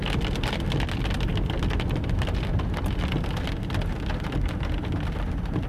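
Heavy rain hitting a moving car's roof and windshield, a dense patter of drops over the low rumble of the car on a wet road.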